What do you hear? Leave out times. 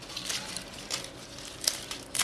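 Fresh spinach leaves being snapped off their stems by hand: small, irregular crisp snaps and leafy rustling.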